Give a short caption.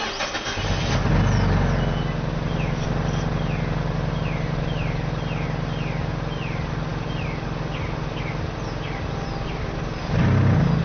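Mazda3 hatchback's four-cylinder engine starting and settling into a steady idle.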